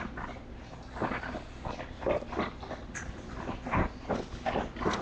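Bulldog puppies whimpering and squeaking, in short, irregular sounds, several a second.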